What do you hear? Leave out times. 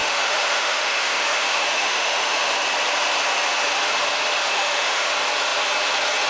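Handheld hair dryer running steadily: a loud rush of blown air with a thin, high whine held over it.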